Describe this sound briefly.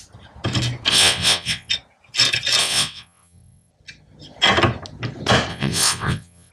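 Steel hand tools and bolts clinking and clanking: irregular runs of sharp metal clicks and knocks as pliers are set on torqued nuts and bolts and worked to break them loose.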